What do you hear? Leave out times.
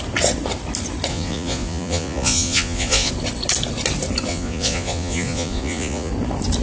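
A person chewing food close to the microphone, with many small scattered clicks from mouth and spoon.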